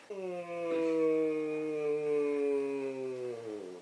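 A man's voice holding one long, low howl-like note for about three and a half seconds, steady and then sliding down in pitch as it ends.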